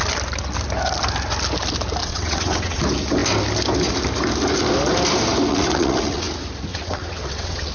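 Water splashing and rushing steadily as live crucian carp are released into a fishing pond, over a low engine hum.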